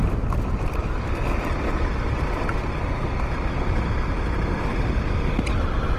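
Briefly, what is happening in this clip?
Honda CRF250L single-cylinder four-stroke engine running at a steady cruising speed, mixed with tyre and wind noise on a gravel road.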